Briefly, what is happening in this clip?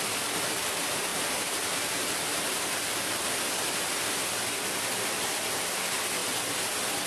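Water pouring down a drop, a small waterfall, inside an underground concrete storm-drain collector: a steady, loud rush of falling water.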